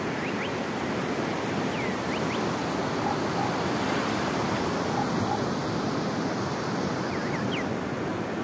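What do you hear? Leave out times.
Ocean surf breaking on a sandy beach: a steady rushing wash of waves that slowly swells and eases, with some wind on the microphone.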